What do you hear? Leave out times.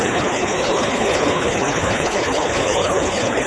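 Oxygen venting under high pressure from a leaking tanker fitting.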